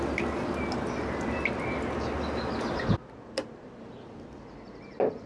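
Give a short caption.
Elderflower lemonade poured through a strainer and funnel into a glass bottle.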